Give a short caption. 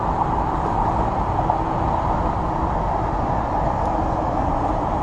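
Steady outdoor background rumble with no distinct events.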